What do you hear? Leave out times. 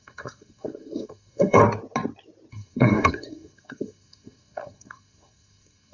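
Close-miked eating of rice and kidney-bean curry by hand: wet mixing and chewing sounds, broken by a few sharp clinks of a serving ladle against the ceramic bowl and glass plate.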